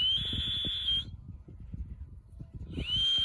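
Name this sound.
whistle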